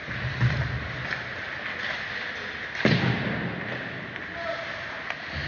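Ice hockey play in an arena: a dull thump just under a second in, then a single sharp crack of a hockey puck impact about three seconds in, ringing in the rink, over steady rink noise.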